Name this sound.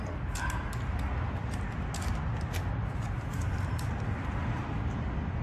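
hand tools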